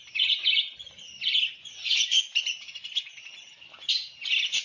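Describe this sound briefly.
A flock of budgerigars chattering continuously in many overlapping short chirps and warbles, with occasional wing flutters.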